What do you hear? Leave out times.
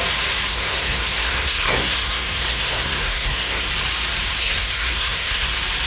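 Diced zucchini sizzling steadily in hot olive oil in a cast iron skillet, with a wooden spatula stirring through the pieces and scraping lightly a few times.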